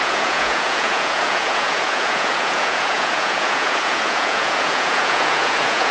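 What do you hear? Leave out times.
Shallow mountain stream rushing over rocks in riffles: a steady, even rush of water.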